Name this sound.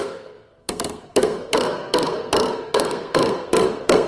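hammer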